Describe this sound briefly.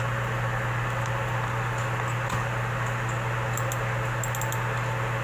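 Scattered light clicks of a computer mouse over a steady low hum and hiss.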